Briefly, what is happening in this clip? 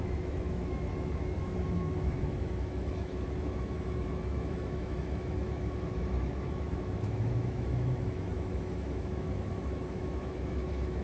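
Inside a moving city bus.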